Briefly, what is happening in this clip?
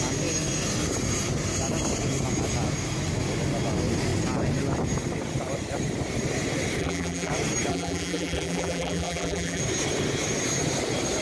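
Aircraft engine noise on an airport apron: a steady loud noise with a thin, high whine running through it.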